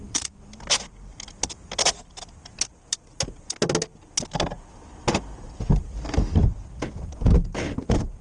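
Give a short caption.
Metal clanking and knocking as a JATCO JR403E automatic transmission is unbolted on a steel workbench, with tools and parts set down on the metal top.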